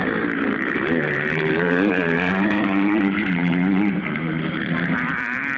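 Dirt bike engine revving as the bike rides the motocross track, its pitch rising and falling repeatedly as the throttle opens and closes.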